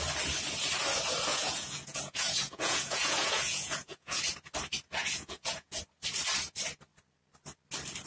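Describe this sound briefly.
Latex modelling balloons rubbing and squeaking against each other and the hands as they are twisted and bent into shape. The sound comes in uneven bursts with short gaps.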